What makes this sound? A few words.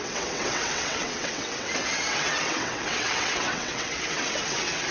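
freight train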